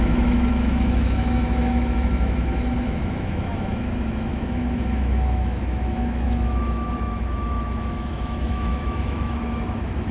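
City bus engine running as the bus pulls away from the stop and drives off down the street, its steady hum slowly fading with distance.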